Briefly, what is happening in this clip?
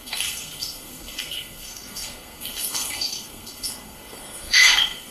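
Fork scraping and clinking against a ceramic bowl while twirling creamy pasta.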